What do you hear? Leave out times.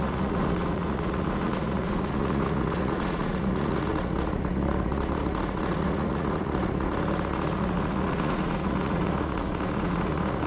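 Classic Mini A-series inline four-cylinder race engine, fed by twin 1.5-inch SU HS4 carburettors, running at a steady speed on an engine test stand.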